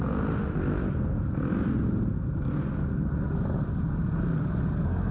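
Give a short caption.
ATV engines revving up and down as the quads plow through deep muddy water, with water splashing and churning.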